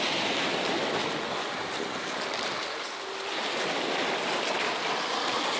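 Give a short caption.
Small waves washing onto a pebble beach: a steady rush that swells and eases a few times.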